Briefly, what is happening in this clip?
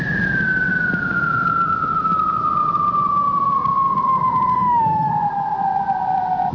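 American fire truck siren in one long, slow wail that slides steadily down in pitch over the rumble of the truck's engine.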